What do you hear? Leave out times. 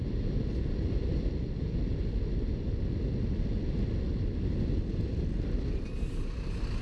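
A car driving on a wet road.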